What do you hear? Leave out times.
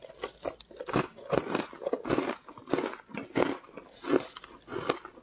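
Close-miked mouth sounds of frozen ice sticks coated in green powder being bitten and chewed.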